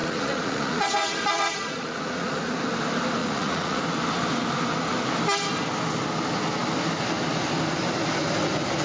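Yellow school bus engine running slowly, with two short horn toots about a second in and another brief toot about five and a half seconds in.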